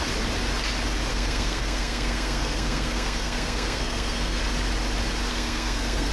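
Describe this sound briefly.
Steady background hiss with a faint low hum underneath and a few faint ticks; no distinct sound stands out.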